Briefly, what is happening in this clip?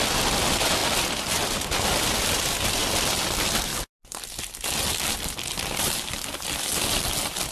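Plastic garbage bag being handled, rustling and crinkling continuously with louder crumples here and there.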